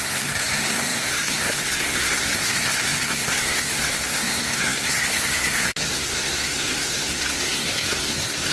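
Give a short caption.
Shallow stream water trickling and running steadily over moss and stones.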